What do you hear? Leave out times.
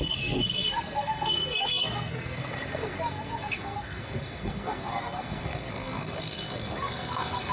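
Street traffic noise with a steady low hum and the background chatter of several people talking.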